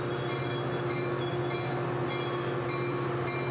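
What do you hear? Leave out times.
Diesel locomotive of a Metrolink commuter train running with a steady engine tone and rail rumble, growing steadily louder as the train approaches.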